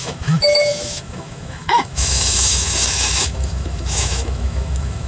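Slurping instant ramen noodles with chopsticks: about four hissy slurps, the longest a second or so long, about two seconds in. A low steady hum runs beneath from about two seconds in.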